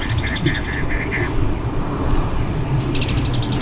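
A golf club clicks against the ball once at the very start in a short chip shot. Birds then chirp in a quick run of short calls, with another brief run about three seconds in.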